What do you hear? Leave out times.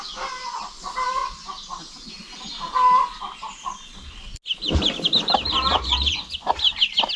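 Chickens clucking in short repeated notes.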